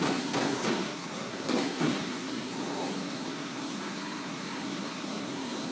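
A steady mechanical hum, like a motor or engine running, with a few short knocks and clicks in the first two seconds.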